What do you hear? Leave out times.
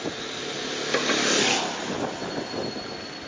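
City street traffic heard from a bicycle: a steady background of traffic noise.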